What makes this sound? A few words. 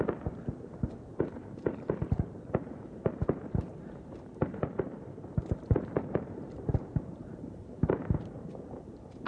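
fireworks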